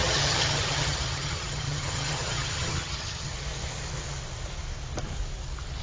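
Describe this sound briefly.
Sea waves washing and breaking against the boulders of a rock breakwater, with a heavy low rumble of wind buffeting the microphone throughout.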